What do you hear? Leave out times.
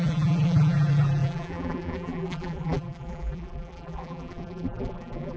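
Dodge Neon SRT-4's turbocharged 2.4-litre four-cylinder running on a chassis dyno, its pitch creeping up slightly.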